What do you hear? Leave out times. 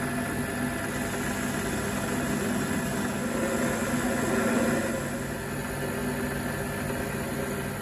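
A few light clicks of metal parts being handled.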